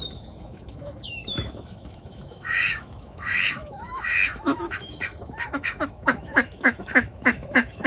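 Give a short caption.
Domestic ducks quacking, with quick runs of short quacks and a few longer calls.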